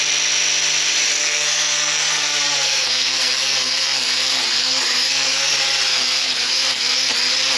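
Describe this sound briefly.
Angle grinder running continuously with its disc pressed against a cow's claw, grinding down the hoof in a trimming chute. Its whine dips in pitch briefly now and again as the disc bites in under load.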